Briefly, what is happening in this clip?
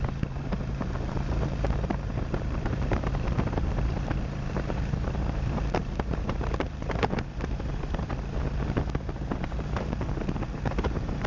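Motorcycle engine running at a steady cruise on the highway, a constant low drone, buried under loud, gusting wind buffeting on the microphone.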